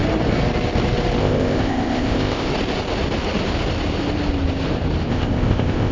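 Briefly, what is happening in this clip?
Two-stroke Ski-Doo snowmobile engine running hard under the rider, its pitch rising and falling again and again as the throttle is worked over the trail's bumps, over a steady rushing noise.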